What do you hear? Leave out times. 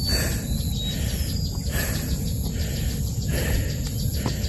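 Birds calling in scattered short whistles over a steady insect buzz and a low, even rumble of background noise.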